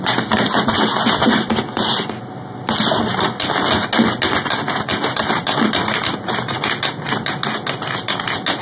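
Paper rustling and crinkling as a cat paws and nips at a sheet on a desk: quick irregular crackles and small taps, with two longer hissy rustles in the first half.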